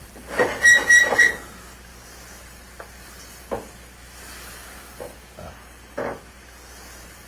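Pan sauce simmering faintly in a sauté pan while a wooden spoon bastes the meat. There is a loud squeaky scrape of the spoon against the pan about a second in, then a few light taps and clicks.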